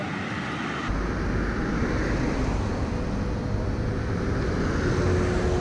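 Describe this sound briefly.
Steady city street traffic noise with cars driving past.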